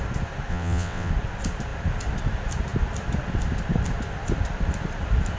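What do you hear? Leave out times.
Hairdressing scissors snipping through a section of thick hair, a quick, irregular series of short, sharp clicks, over a steady low rumble.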